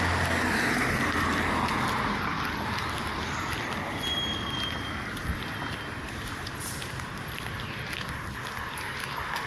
Ames, IA, USA - commercial district traffic